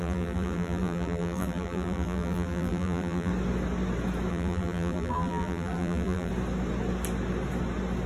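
Steady room background noise: a constant low hum with an even hiss, like a fan running. There are a few faint clicks, one about a second in and one near the end.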